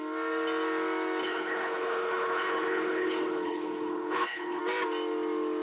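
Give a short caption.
A steam locomotive's chime whistle blows several long blasts over a steam hiss.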